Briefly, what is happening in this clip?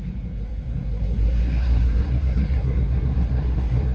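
Passenger coaches rolling past, their wheels clicking over the rail joints.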